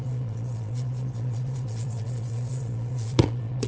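Seasoning shaken from a shaker onto raw chicken drumsticks in a stainless steel pot, a faint patter over a steady low hum, with two sharp taps near the end.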